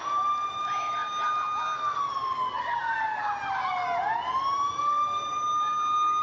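Siren wailing: the pitch holds high for about two seconds, slides slowly down, then sweeps quickly back up about three and a half seconds in and holds high again.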